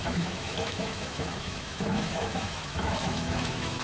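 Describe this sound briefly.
Wooden spatula stirring food in a stainless-steel frying pan, with light scrapes over a faint steady sizzle.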